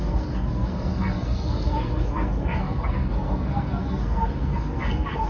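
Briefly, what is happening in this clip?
A steady low hum with a few faint, short squeaks scattered through it.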